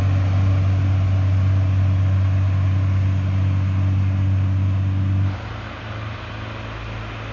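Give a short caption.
Fendt Favorit 511 C tractor's six-cylinder diesel engine running under load while pulling a log-laden timber trailer.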